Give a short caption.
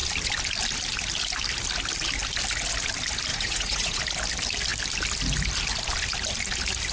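Forest stream flowing: a steady, even babble of water made of countless small trickles and splashes.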